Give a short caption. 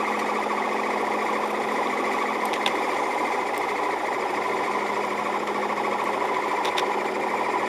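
Steady in-cabin driving noise of a car on a snowy road.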